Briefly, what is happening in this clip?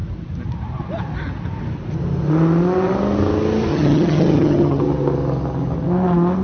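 Car engines running and revving.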